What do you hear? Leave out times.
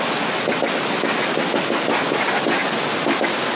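Felt-tip marker writing on paper: faint, short scratchy strokes coming in small clusters.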